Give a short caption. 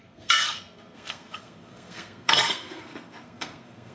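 Angle grinder with a cutoff wheel cutting steel diamond plate, a loud steady scream.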